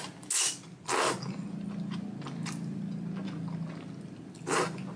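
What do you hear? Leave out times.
Thick ramen noodles being slurped.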